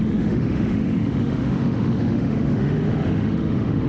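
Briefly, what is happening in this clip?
Steady, loud wind and road rumble of a Honda LEAD125 scooter being ridden, the noise heaviest at the low end and unbroken throughout.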